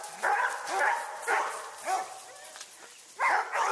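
Dogs barking in a loose series of short barks, with a lull in the middle and more barking near the end.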